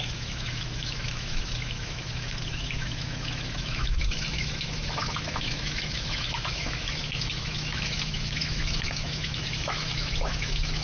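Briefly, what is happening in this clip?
Water trickling and dripping steadily, from a garden koi pond, with a low steady hum underneath.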